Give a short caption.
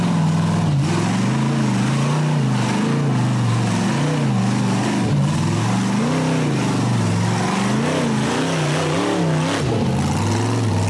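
Tube-chassis rock buggy engines revving up and down under load while climbing rocky ledges, the throttle worked on and off constantly.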